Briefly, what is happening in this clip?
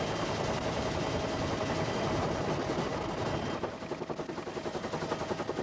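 Military helicopter running close by: the rapid, even chop of its rotor blades with the steady whine of its turbine engine.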